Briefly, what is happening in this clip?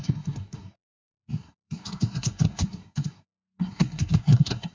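Computer keyboard typing in three quick bursts of rapid key clicks, with short pauses between them.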